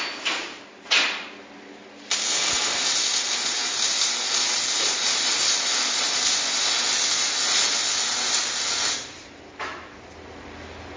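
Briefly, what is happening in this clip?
MIG welding arc crackling and hissing as beads are laid on steel stair stringers. It stops and restarts several times, with short pauses between welds.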